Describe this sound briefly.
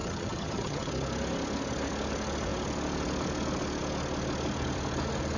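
A Honda Express moped's 49cc two-stroke single-cylinder engine idling steadily, warmed up, while it is run on a bench.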